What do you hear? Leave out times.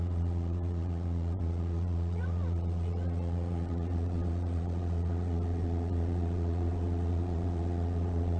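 Cessna 172K Skyhawk's four-cylinder engine and propeller at takeoff power, heard from inside the cabin.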